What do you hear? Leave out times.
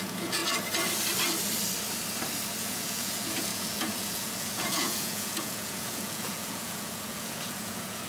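Hamburger patties and hot dogs sizzling on a gas grill, a steady frying hiss.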